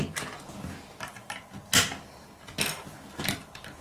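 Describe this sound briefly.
Plastic K'nex rods and connectors clicking as they are snapped together, with pieces knocking on a wooden tabletop.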